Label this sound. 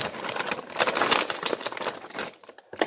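plastic bag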